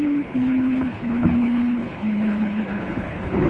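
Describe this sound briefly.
A person humming a slow tune.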